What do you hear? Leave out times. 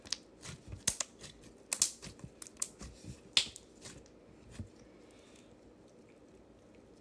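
Gold glitter slime being squeezed, folded and pressed by hand, giving irregular sticky clicks and pops.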